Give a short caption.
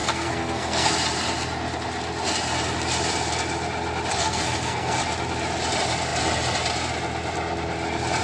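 Tractor diesel engine running steadily under load while the PTO-driven mobile shredder chops standing plant stalks, with an uneven crackling hiss of shredding over the engine's low hum.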